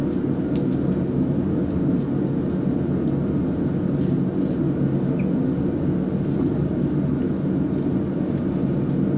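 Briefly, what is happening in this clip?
RazoRock German 37 slant safety razor scraping across stubble under the lower lip in a few short, faint strokes. A steady low hum in the room is the loudest sound.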